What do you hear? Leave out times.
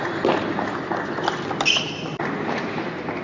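Table tennis rallies in a hall.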